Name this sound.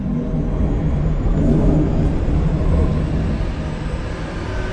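rumble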